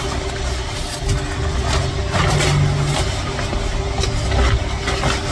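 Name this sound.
rain trousers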